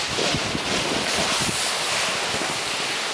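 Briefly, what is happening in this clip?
Continuous hiss of a rider sliding and turning through soft powder snow, mixed with wind rushing over the microphone.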